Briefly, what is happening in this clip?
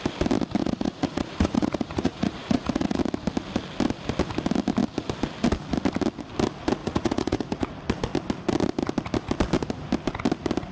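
Fireworks display.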